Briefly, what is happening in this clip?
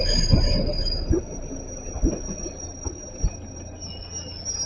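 JR 213 series 5000 two-car electric train rolling slowly into the platform as it comes to a stop.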